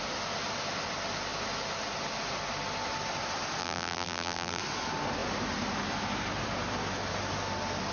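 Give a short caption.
Industrial wide-belt sanding machine running with a loud steady rushing noise and a faint thin whine, as poplar wood strips are fed through on its conveyor.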